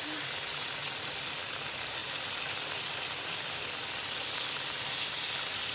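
Chicken pieces sizzling in butter in a nonstick frying pan: a steady, even hiss of frying.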